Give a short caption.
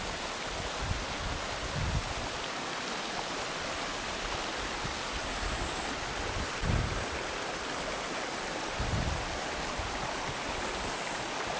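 Shallow mountain stream rushing over rocks: a steady hiss of running water, with a few short low rumbles of wind on the microphone.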